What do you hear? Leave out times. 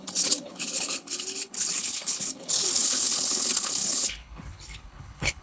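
Rough rubbing and scraping on the cast-iron parts of a jointer, in several separate bursts with quiet gaps between. The first burst is a fast run of short strokes.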